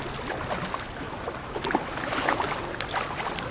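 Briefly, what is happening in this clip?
Water splashing as a hooked bass thrashes at the surface, with irregular small splashes and lapping water.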